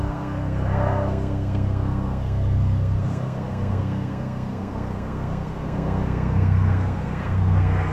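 A low, steady rumbling hum that swells and eases every second or two, with a few faint clicks.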